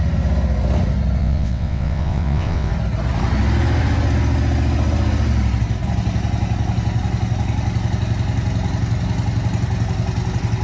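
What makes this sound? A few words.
motorcycle engine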